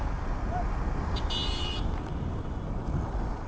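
KTM Duke 390's single-cylinder engine held at high revs while the new Apollo Alpha H1 rear tyre spins on the tarmac in a burnout: a loud, steady rush of engine and tyre noise, with a brief shrill squeal about one and a half seconds in.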